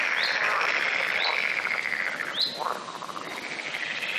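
Wetland nature sounds: a steady, fast-pulsing animal chorus, with short rising chirps about once a second.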